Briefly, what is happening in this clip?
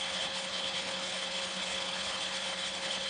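Steady hum of a 3D printer's cooling fans and 12 V power supply.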